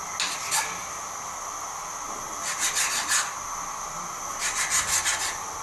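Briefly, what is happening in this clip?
Kitchen knife cutting a log of bread dough into pieces, the blade scraping and tapping on the stone countertop in short, irregular strokes, some in quick clusters. A faint steady high-pitched hum runs underneath.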